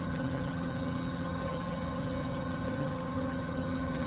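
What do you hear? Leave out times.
CNC machining centre running between drilling passes: a steady machine hum made of several even tones over a low, uneven rumble, as the spindle turns with the solid carbide drill raised and moves to the next hole in the steel plate.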